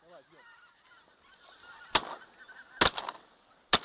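Shotgun shots fired at a flock of geese: three loud reports roughly a second apart, starting about halfway through, over the continuous honking of geese.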